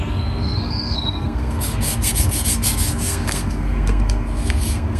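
Fingers rubbing and lightly ticking on a smartphone's plastic back and edges as it is handled, faint, over a low steady hum. A run of light ticks comes in the middle.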